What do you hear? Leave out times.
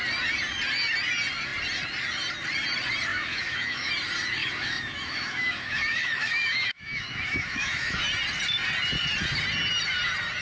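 A large flock of gulls calling continuously, many short squealing calls overlapping into a din.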